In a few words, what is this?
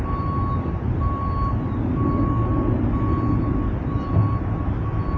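reversing alarm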